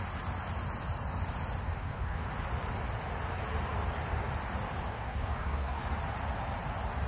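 Crickets trilling in a steady, unbroken high-pitched chorus, over a low steady rumble.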